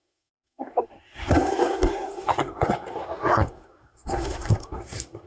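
Handling noise from a beekeeper picking up and moving a bee nuc box: rustling and knocking with several sharp thumps, starting about half a second in.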